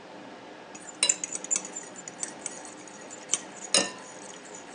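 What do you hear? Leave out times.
Metal fork clinking and scraping against a glass bowl while flour and water are stirred into dough.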